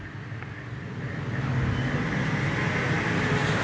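A steady low rumbling noise that grows gradually louder, of the kind a road vehicle makes as it approaches.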